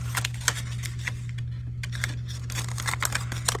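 Paper scoring on a plastic scoring board with a bone folder: a few light clicks and taps of the tool and cardstock against the board, with a faint rub between them, over a steady low electrical hum.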